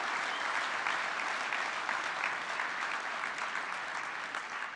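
Audience applauding steadily, then dying away near the end, with a soft thump just before it stops.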